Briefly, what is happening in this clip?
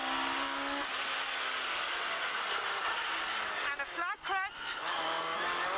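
Rally car engine heard from inside the cockpit, revving hard at full throttle along a stage. The pitch climbs and drops again and again as the driver changes gear.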